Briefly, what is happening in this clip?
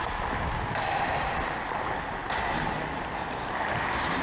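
Ice hockey play heard from among the skaters: skate blades scraping and carving on the ice, with repeated clacks and knocks from sticks, puck and boards.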